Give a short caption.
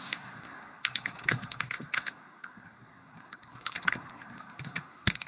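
Keystrokes on a computer keyboard: short irregular runs of typing separated by pauses.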